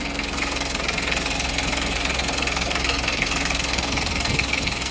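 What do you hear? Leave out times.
Mitsubishi 4D56 2.5-litre four-cylinder diesel idling steadily on its first run after the fan clutch replacement.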